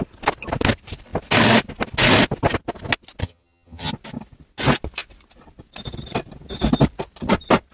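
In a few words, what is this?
circular saw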